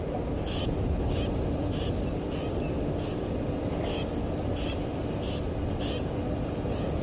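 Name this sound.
bird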